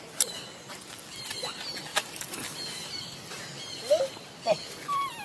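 Outdoor forest ambience with faint high chirps and a few sharp clicks; near the end come several short squeaky calls that slide up and down in pitch.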